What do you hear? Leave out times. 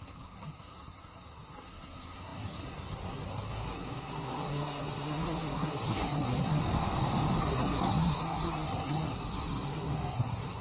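Motorcycle engine heard while riding.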